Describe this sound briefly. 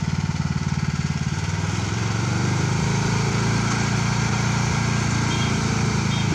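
Swaraj Code mini tractor's 12 hp, 380 cc engine running steadily while driving its W85 Roto Weeder rotary tiller.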